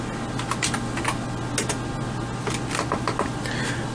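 Typing on a computer keyboard: scattered key clicks at an uneven pace, with a quick run of several about three seconds in, over a steady low hum.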